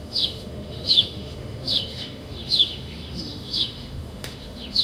Fiorenzuola di Focara PU, Italia - Domenica pomeriggio
Seduti a riposare nel parco vicino alla chiesetta di Fiorenzuola di Focara una domenica pomeriggio. Ho usato uno Zoom H2n